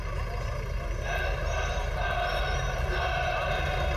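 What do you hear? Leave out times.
Outdoor street ambience fading in: a steady low traffic rumble with patches of indistinct voices or passing-vehicle noise coming and going.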